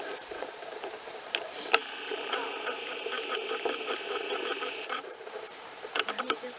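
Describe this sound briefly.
Steady high-pitched insect chirring.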